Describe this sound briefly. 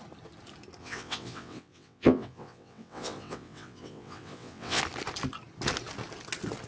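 Close-up grooming and handling sounds: a hairbrush scratching and crackling through long hair, plastic cosmetic pouches crinkling and clothing rustling, with scattered clicks.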